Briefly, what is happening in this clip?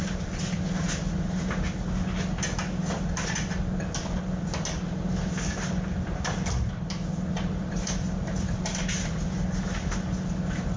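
Steady low hum of workshop machinery running throughout, with scattered light clicks and knocks of metal engine parts and tools being handled on a bench.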